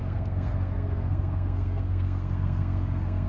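Steady low hum of a 2007 Holiday Rambler Endeavor motorhome's engine running while the coach stands parked.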